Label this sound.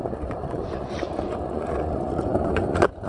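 skateboard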